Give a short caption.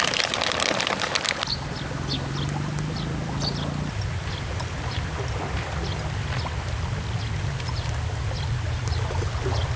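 Hot pot broth simmering over a crackling wood campfire, with scattered small pops.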